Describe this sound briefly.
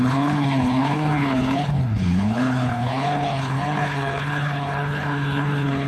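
Off-road 4x4's engine running under load, its revs rising and falling.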